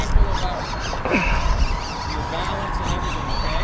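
Wind buffeting the microphone as a steady low rumble, with faint voices and a faint steady high tone underneath.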